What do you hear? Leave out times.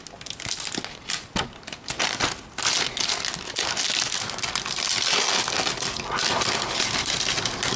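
A trading-card pack's wrapper being torn open and crumpled by hand: a long run of crinkling and tearing with many sharp crackles.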